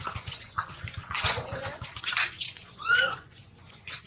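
Short high-pitched animal calls and chirps, several in a row, with the clearest, an arching squeal, about three seconds in, over a faint rustling hiss.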